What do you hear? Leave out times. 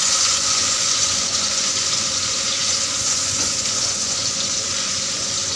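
Ground onion paste sizzling steadily in hot mustard oil in a kadhai as it is stirred with a wooden spatula.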